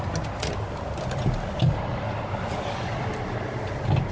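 Someone climbing up into a Peterbilt 389 truck cab and settling into the seat: a few knocks and creaks, the loudest knock about two seconds in and another near the end, over a steady low hum.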